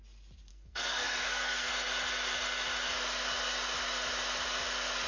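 Conair 1875 hand-held hair dryer switched on about a second in, blowing steadily with a hum, drying wet lace-wig glue until it turns clear.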